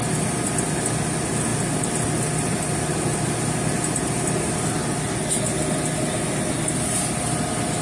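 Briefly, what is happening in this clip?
Small refrigeration compressor of a reach-in cooler running with a steady hum while it is being charged with R134a. It is low on refrigerant, pulling its suction side down toward a vacuum.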